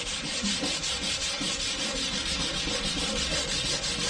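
Hand sanding the bare steel of a petrol tank with 80-grit sandpaper on a sanding pad, in quick back-and-forth strokes, about four a second.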